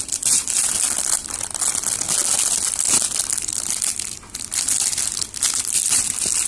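Clear plastic wrapper on a pack of stacking-point (non-sharpening) pencils crinkling as fingers squeeze and turn it, in irregular crackles.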